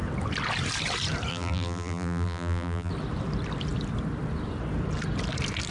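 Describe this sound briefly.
Water splashing in short bursts, several times, as a hooked musky thrashes at the surface beside a kayak, over a steady low rumble.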